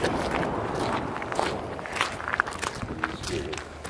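Footsteps of people walking on the gravel ballast of a railway track, an irregular series of steps.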